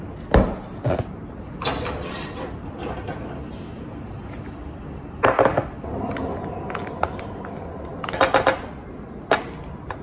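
Hard objects knocked and set down on a glass tabletop: a string of separate sharp clicks and clinks, the loudest about half a second in, with small clusters around five and a half and eight and a half seconds in.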